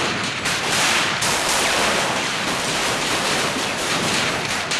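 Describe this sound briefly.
Heavy gunfire.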